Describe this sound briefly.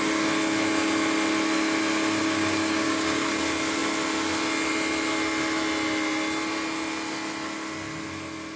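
Maxipro MX-301 portable pressure washer's motor and pump running with a steady whine, with the hiss of its water jet.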